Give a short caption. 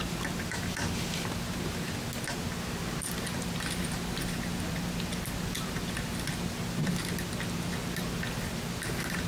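Small screwdriver clicking and scraping on the screw terminals of an MKS Gen L controller board as the heated-bed wires are screwed down: faint scattered clicks and ticks.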